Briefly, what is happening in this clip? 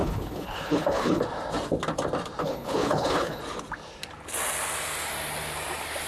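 Outboard steering cable being pulled through the boat's hull, sliding with irregular scraping rubs and light knocks.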